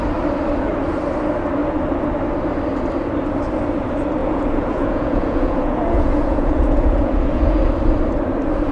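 Steady drone of traffic with a sustained hum. Wind rumbles on the microphone in gusts, stronger in the second half.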